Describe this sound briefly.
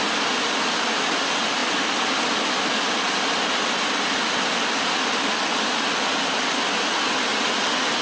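Shallow stream water rushing over stones and gravel riffles, a steady, even rush.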